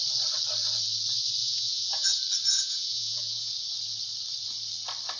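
Hot oil sizzling steadily in a frying pan, easing off slightly, with wooden chopsticks clicking against the pan a few times about two seconds in and again near the end.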